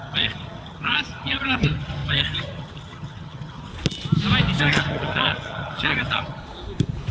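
Football being struck on a grass training pitch: a few sharp kicks, the clearest about three and a half seconds in, amid players' voices calling out.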